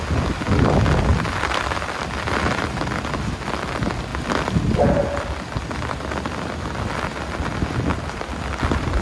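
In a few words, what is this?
rain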